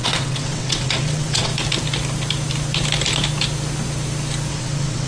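Typing on a computer keyboard: irregular keystroke clicks, thinning out after the middle, over a steady low hum.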